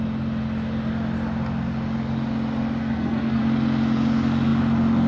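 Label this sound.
aircraft engine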